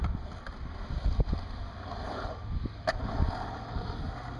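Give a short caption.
Skateboard wheels rolling over a concrete bowl, a steady low rumble.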